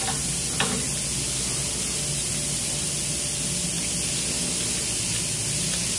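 Steady high hiss of room or recording noise, with a couple of faint metallic clicks about half a second in as a check valve is handled and threaded by hand into a stainless steel pump head.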